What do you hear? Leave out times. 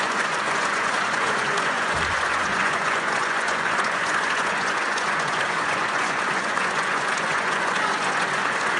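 Audience applauding.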